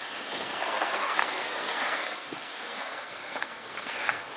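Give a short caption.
Snowboard and ski edges sliding and scraping over packed piste snow, a rough hiss that swells and fades as the riders turn.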